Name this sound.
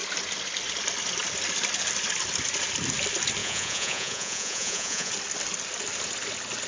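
fountain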